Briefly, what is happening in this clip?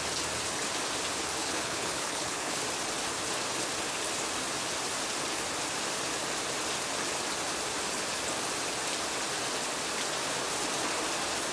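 Heavy rain falling steadily onto paving and wet surfaces, a dense even hiss.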